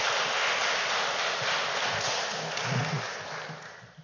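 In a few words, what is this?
audience applause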